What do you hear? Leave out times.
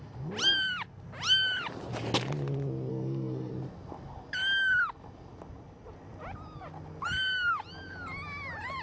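Kittens about three weeks old mewing over and over.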